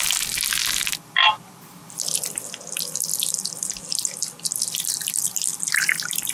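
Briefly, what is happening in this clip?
Melted cream makeup poured in a thin stream from a small glass into the compartments of a plastic palette: a soft hiss with small drips and ticks.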